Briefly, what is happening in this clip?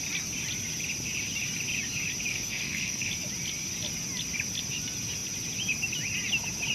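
Bush ambience: a steady high-pitched insect drone, with many short bird chirps and calls scattered over it.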